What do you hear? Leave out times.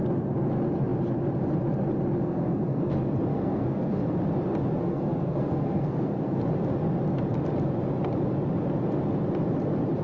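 Airliner cabin noise in flight: the steady rush of engines and airflow heard from inside the cabin.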